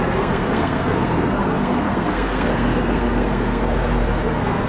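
Steady low rumble and hiss of background noise, like distant road traffic, with no distinct knocks or strokes.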